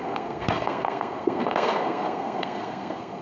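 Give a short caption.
Fireworks going off: an irregular run of sharp bangs, single and in quick clusters, each trailing into an echoing rumble.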